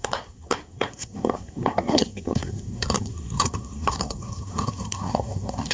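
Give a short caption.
School chalk being bitten and chewed: a dense run of sharp, irregular crunches and crackles as pieces of chalk are bitten off and ground between the teeth.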